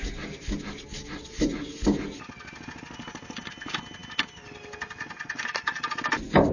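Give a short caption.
An old spin-on hydraulic filter being unscrewed by hand from its mount on a bulldozer winch: light clicks and metal rubbing as it turns.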